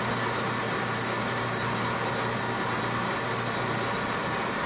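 Geared-head metal lathe running steadily at about 890 RPM, its spindle and gearing giving a constant hum with a few steady higher tones, while a small steel socket head cap screw is turned in the collet chuck.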